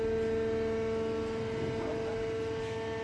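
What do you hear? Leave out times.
Hydraulic power unit of a horizontal cardboard baler running: a steady whine of several held tones.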